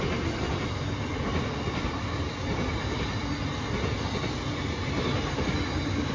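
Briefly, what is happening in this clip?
Intermodal container freight train wagons rolling past.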